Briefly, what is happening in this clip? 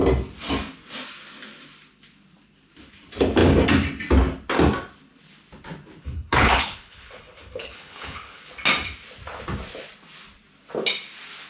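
Irregular clunks, knocks and scrapes as a steel front fender and a brake servo are worked loose and lifted off a VW Golf Mk2 body.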